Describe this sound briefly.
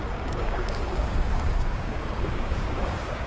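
Steady low rumble of background ambience in a large open hall.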